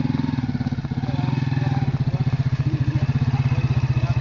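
Motorcycle engine running steadily with a rapid, even putter as the motorbike rail trolley rides along the railway track.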